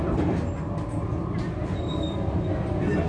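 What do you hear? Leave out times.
Nostalgic street tram running on its rails, heard from inside the car: a steady low rumble of wheels on track with clattering knocks.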